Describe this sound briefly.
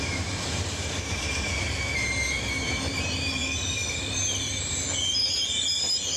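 Amtrak passenger train braking as it pulls into the station, with a shrill squeal of brakes and wheels throughout.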